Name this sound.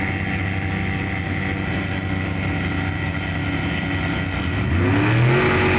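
drag car engine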